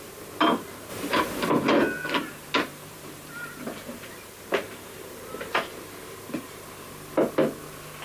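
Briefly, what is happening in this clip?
Glass bottles and a drinking glass being handled on a counter and shelves: about a dozen scattered knocks and clinks.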